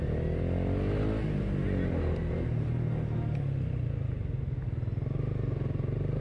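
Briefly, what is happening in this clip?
Motor scooter engine running steadily at low speed with road and wind noise, heard from the rider's position as it moves through slow town traffic, other motorcycles running nearby.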